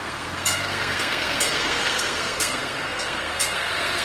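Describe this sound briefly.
Cars driving over a railway level crossing, engines and tyres running steadily.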